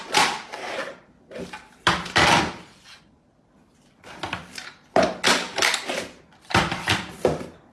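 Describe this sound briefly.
Hand-held price labelling gun clacking as it is squeezed to print and stick labels, along with knocks of the gun and a cardboard box handled on a table. About ten sharp clacks come in uneven clusters, with short gaps of quiet between them.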